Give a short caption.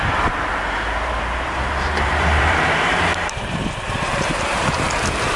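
Wind buffeting the camera microphone in uneven gusts, a low rumble through most of the stretch.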